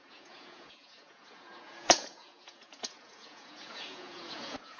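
A single sharp hammer blow on the leaf-spring steel machete blank lying on a steel post anvil, about two seconds in, with a brief high metallic ring. A few lighter metal ticks follow.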